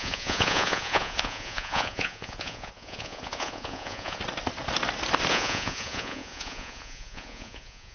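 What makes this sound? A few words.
bike tyres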